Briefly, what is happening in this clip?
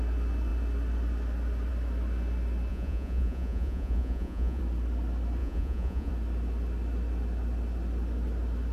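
Steady low mechanical hum with an even hiss and a faint high whine, unchanging throughout: background machine noise of a running fan or similar motor.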